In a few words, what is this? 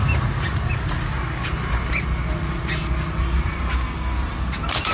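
slingshot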